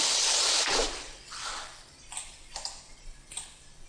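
Computer mouse clicking: a few short, separate clicks spaced about half a second to a second apart. Near the start there is a brief breathy rush of noise, the loudest sound, with a sharper click inside it.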